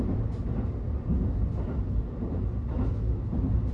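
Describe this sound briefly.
Train running on rails, heard from inside the passenger car: a steady low rumble with the wheels clicking over rail joints.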